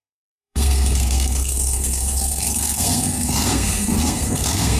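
Pickup truck engine running at the line before a pull, with a steady low rumble and two short revs about three and a half and four and three-quarter seconds in.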